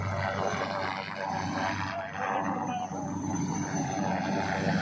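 Army HAL Cheetah helicopter's turbine engine and rotor running on the ground: a loud, steady mechanical noise with a constant hum and a thin high whine, with onlookers' voices mixed in.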